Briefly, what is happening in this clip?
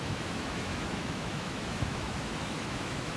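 Ocean surf breaking on a rocky lava shoreline: a continuous, even rushing wash of waves, with some wind.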